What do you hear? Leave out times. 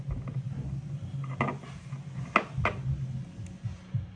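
Handling noise as a small 12 V brushless computer fan and its wire leads are set down on a plastic battery case: a few sharp clicks and taps.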